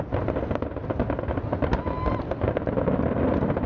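Aerial firework shells bursting in a dense, continuous barrage: rapid overlapping bangs and crackle with no gaps.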